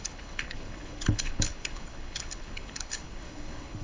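Typing on a computer keyboard in short runs of quick key clicks, with two deeper knocks about one and a half seconds in. The typing stops shortly before the end.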